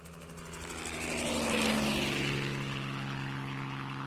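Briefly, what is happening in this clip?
A propeller aircraft flying past.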